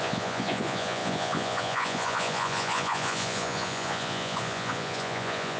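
Wet squelches and sharp clicks of a shark being gutted by hand and knife on a cutting board: the innards being pulled loose and cut, with a cluster of louder clicks about two to three seconds in.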